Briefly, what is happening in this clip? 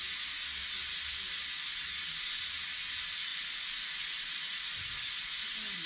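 Compressed-air venturi vacuum brake bleeder running, a steady loud hiss that starts abruptly, sucking fresh brake fluid through the lines.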